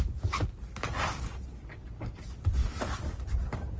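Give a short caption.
A cat eating from a bowl: faint, scattered clicks of chewing.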